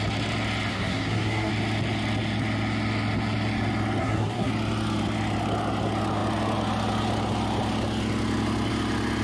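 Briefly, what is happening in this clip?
Small engine running steadily at a constant speed, over the steady rushing hiss of the preheating torch flame in a thermite rail-welding mould.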